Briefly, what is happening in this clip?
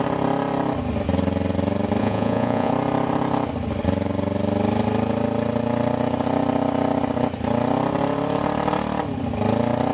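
2008 Kawasaki Ninja 250's parallel-twin engine running.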